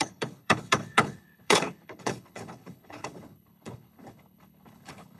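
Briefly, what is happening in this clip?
Hollow wooden knocks and clatter of bamboo and wooden poles being struck and laid on a bamboo raft deck.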